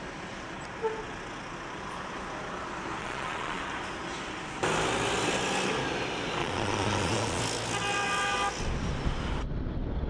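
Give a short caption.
Traffic noise from trucks on a highway.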